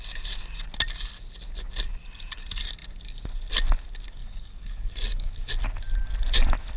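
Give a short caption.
Utility knife cutting asphalt shingles along a roof valley.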